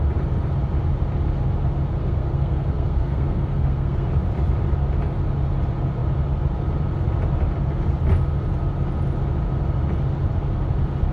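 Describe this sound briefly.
Inside a Volvo B9TL double-deck bus under way: the 9.4-litre six-cylinder diesel runs steadily.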